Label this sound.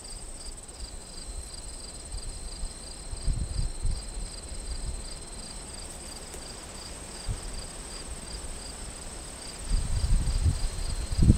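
wind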